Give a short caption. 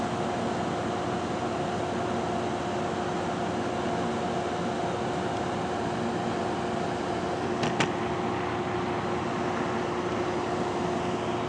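Steady mechanical hum from a stopped Amtrak passenger train at the platform, like its air-conditioning and power equipment running, with a constant two-note drone.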